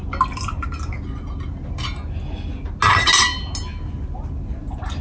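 Chicken broth dripping faintly through a stainless steel canning funnel into a glass quart jar. About three seconds in, the funnel clinks and rings against the jar's rim as it is lifted off.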